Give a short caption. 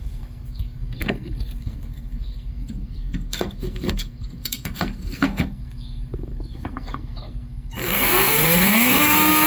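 Small brushed DC motors of an RC toy tow truck run one after the other.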